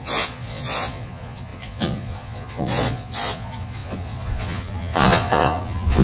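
Aerosol can of rust dissolver sprayed in four short hissing bursts, in two pairs about half a second apart, onto rusted igniter fittings. A louder clatter of knocks about four and a half seconds in.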